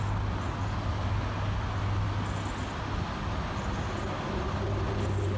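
Class 142 Pacer diesel railcar's underfloor diesel engine droning as the train pulls away from the station and approaches, a low steady hum that grows louder towards the end.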